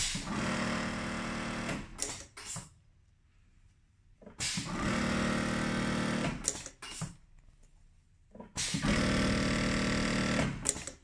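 Strobel blindstitch hemming machine sewing a hem in three short runs of about two and a half seconds each, its stitching mechanism running fast and even. A couple of sharp clicks follow each run.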